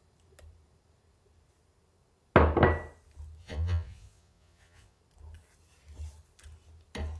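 Silicone spatula stirring and folding thick mung bean paste with butter and sugar in a pot, with several sharp knocks and thuds of utensils on the pot. The loudest knock comes about two and a half seconds in, with others a second later and near the end.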